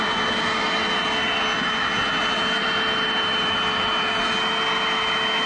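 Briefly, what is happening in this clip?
Bissell Little Green portable carpet and upholstery cleaner running steadily, its motor giving an even whine with a steady high tone.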